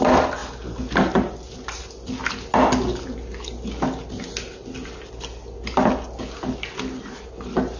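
Raw chicken drumsticks being mixed by hand in a wet marinade in a glass bowl: irregular wet squishing with sharper knocks of the meat against the glass, the loudest just under half a second in.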